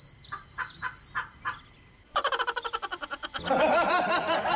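Small birds chirping in quick falling notes. About two and a half seconds in, a louder rapid rattling trill starts, and near the end a chicken begins clucking.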